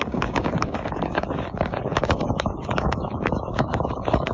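Heavy rain with wind buffeting the microphone, and large drops striking close by as sharp, irregular taps, several a second.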